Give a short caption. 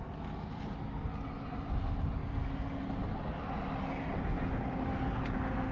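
Road traffic passing on a highway bridge: a steady rush of tyres and engines with a low rumble.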